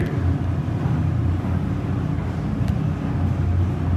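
Steady low room hum, typical of a building's air-conditioning or ventilation, with a couple of faint clicks about three seconds in.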